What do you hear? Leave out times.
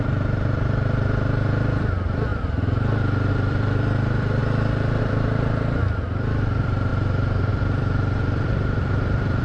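Motorcycle engine running steadily as it rides along, its note dropping briefly and recovering several times.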